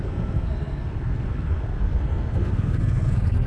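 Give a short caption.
Steady rumble of road traffic heard from a moving vehicle riding among motorbikes, tuk-tuks and cars, engines and tyres together.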